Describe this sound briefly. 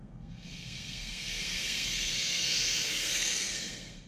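Air hissing back into a glass bell-jar vacuum chamber through its release valve, breaking the vacuum after investment plaster has been degassed.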